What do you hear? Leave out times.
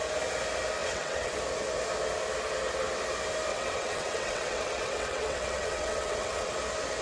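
Handheld hair dryer running steadily: a constant rush of air with an even motor whine that holds one pitch throughout.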